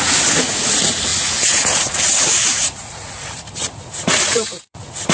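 Fir branches rustling and swishing as a person pushes through them, then a stick whacking the trees twice near the end.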